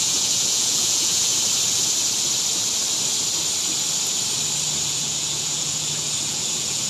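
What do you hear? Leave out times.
Cicadas buzzing in a steady high-pitched chorus.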